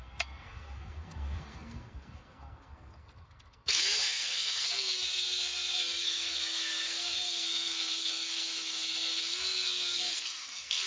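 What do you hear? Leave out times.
Angle grinder with a twisted-wire cup brush scrubbing rust off a steel channel.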